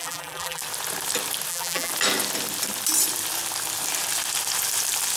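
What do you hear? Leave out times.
Hot oil sizzling steadily in a cast-iron kadai as a filled maida pastry deep-fries.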